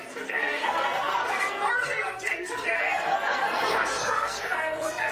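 Speech only: a man talking into a hand-held microphone.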